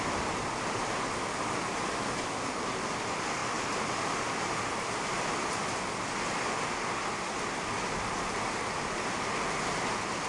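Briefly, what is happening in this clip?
Heavy thunderstorm downpour: a loud, steady hiss of driving rain.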